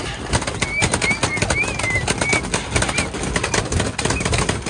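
Mounted paintball markers firing in quick, irregular pops, several a second, as more than one gun shoots at once.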